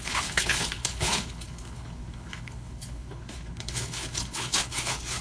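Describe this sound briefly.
A padded plastic mailer being cut with scissors and torn open.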